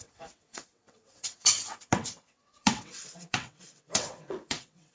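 A basketball bouncing on concrete: several sharp slaps at uneven intervals, the loudest about one and a half seconds in.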